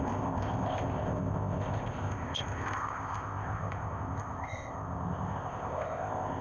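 Steady low hum of a motor running in the background, with a single sharp click about two and a half seconds in.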